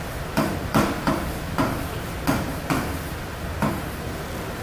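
Writing taps on the glass of an interactive touchscreen display as a word is handwritten on it: short sharp clicks at uneven intervals, about eight in the stretch.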